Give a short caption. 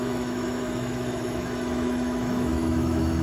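Mercury ATC CNC router running a 3D machining program: a steady whine from the spinning spindle over a constant machine hiss.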